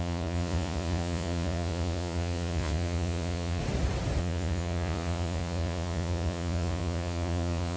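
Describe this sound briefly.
Steady roar of the Rhine Falls and the rushing river water below them, an even rumbling noise heaviest in the low end.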